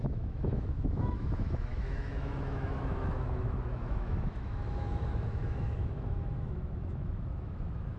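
Street traffic: a vehicle passes, its engine hum swelling and fading over a few seconds over a steady low rumble.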